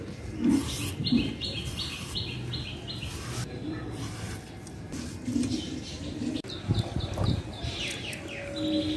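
Small birds chirping in quick runs of short, high repeated notes, with a few soft knocks as a vegetable is sliced on a bonti blade.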